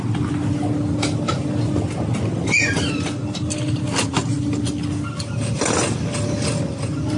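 Light metal clicks and knocks as a mini motorbike's rear wheel and axle are handled into the steel swingarm, the firmest knock about five and a half seconds in. A short, high chirping squeak sounds about two and a half seconds in, over a faint steady hum.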